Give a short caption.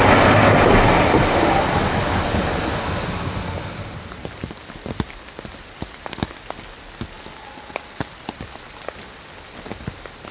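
Steam-hauled passenger train passing and pulling away: coaches rumbling and clattering along the track.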